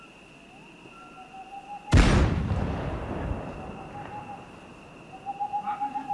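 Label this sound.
gunshot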